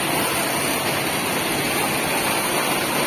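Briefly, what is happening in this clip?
Steady, even din of a tractor assembly hall: machinery and ventilation noise with no distinct knocks, tones or voices standing out.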